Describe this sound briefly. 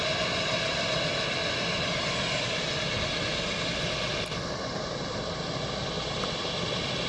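Medical helicopter's turbine engine running up on the pad, a steady whine with the main rotor spinning up toward flight speed.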